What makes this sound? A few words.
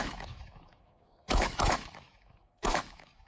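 pistol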